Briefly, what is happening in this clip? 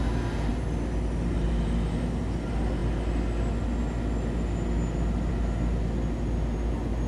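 Heavy rotator tow truck's diesel engine running steadily.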